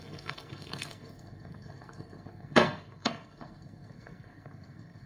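Water pouring from a glass into a pan of tomato sauce for about a second. Then two sharp clinks of kitchenware about half a second apart near the middle.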